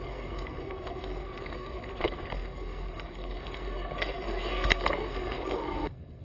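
Wind and road rumble picked up by a camera on a moving bicycle, with a few sharp knocks and rattles; the loudest knock comes about four and a half seconds in. The sound drops off suddenly shortly before the end.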